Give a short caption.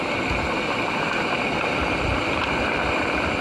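Gas-canister backpacking stove burner running with a steady hiss under a pot of cooking ramen.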